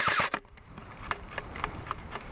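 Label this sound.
airsoft gun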